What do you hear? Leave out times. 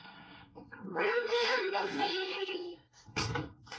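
A wooden door being pulled shut.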